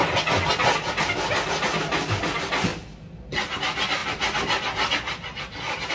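Medium-bristle shoe-cleaning brush scrubbing the toe cap of a Yeezy Boost 350 Zebra's knit upper in quick back-and-forth strokes, pausing briefly about two and a half seconds in before scrubbing on a little more softly.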